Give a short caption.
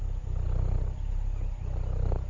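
Orange tabby cat purring close up.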